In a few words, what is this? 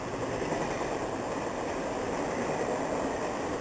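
train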